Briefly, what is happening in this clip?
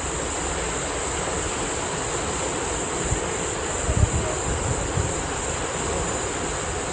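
Sea surf washing over a rocky shore.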